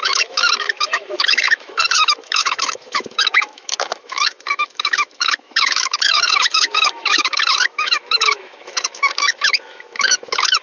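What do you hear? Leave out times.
Hands working the wiring of a small 3D printer, pulling wires and plastic cable sleeving loose.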